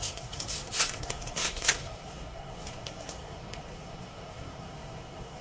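Baseball trading cards being handled and flipped through by hand: a flurry of crackles and rustles in the first two seconds, then quieter card rustling. A steady hum runs underneath.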